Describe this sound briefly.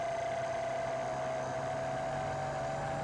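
WLToys V262 quadcopter's motors and propellers whining loudly, heard from a camera strapped to its frame.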